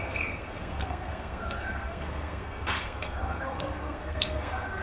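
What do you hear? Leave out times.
Chewing and lip-smacking of people eating pizza.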